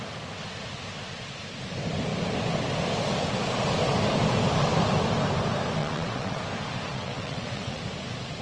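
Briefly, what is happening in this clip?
Sea waves breaking over a pebble beach.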